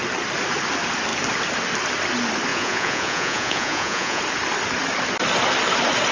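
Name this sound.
stream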